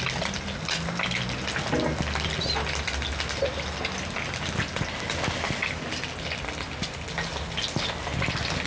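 An egg and tortilla frying in plenty of hot oil in an enamel pan: a soft sizzle with scattered crackles and pops throughout as hot oil is spooned over the egg.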